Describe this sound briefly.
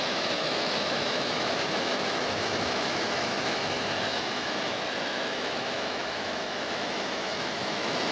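Portable line boring machine running steadily, its boring bar cutting out the welded-up pivot bore of a John Deere front axle.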